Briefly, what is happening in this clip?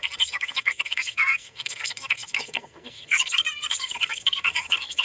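Tinny, high-pitched talking with no clear words.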